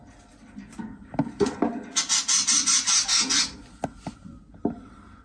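A budgerigar scratching at its wooden nest box: a few sharp taps, then a quick run of about ten rasping strokes lasting a second and a half, then more scattered taps.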